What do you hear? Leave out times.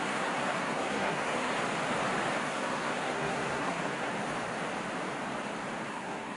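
Heavy swell waves breaking over coastal rocks: a continuous rush of surf.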